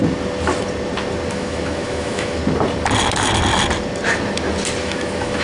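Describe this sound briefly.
Room tone in a small classroom with a steady faint hum, broken by scattered small knocks and rustles of people handling papers and moving.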